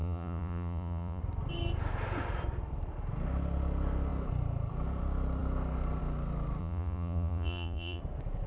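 Suzuki Gixxer single-cylinder motorcycle engine running in stop-and-go traffic, its pitch rising and falling as the throttle is opened and eased. Short horn beeps come about two seconds in and twice near the end, with a brief hiss about two seconds in.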